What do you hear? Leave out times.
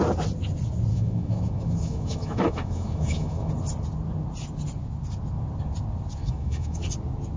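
Light knocks and rustling from black plastic nursery pots being handled and set down on a plastic table.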